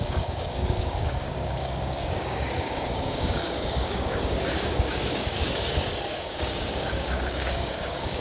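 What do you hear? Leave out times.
Water spraying from a garden hose onto soil and plants, a steady hiss.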